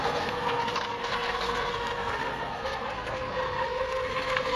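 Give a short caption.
Electric ECO Expert class RC racing boats running on the water: a steady, high-pitched motor whine that breaks off and slides up and down in pitch now and then.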